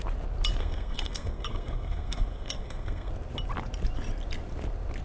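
A metal spoon clinking against a drinking glass as it scoops from a pink drink. There are repeated light clinks, some with a brief ring, over a low steady hum.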